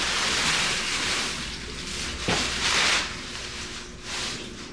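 Rummaging through a bag of shoes: rustling and handling noise, with a sharp knock about halfway through and a louder rustle just after.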